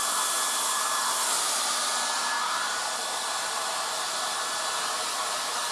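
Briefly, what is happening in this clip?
1980s Black & Decker Stowaway travel hairdryer with its concentrator nozzle fitted, running steadily below its top setting: a rush of air with a thin, steady whine, the rush swelling and easing as the dryer is moved around the head.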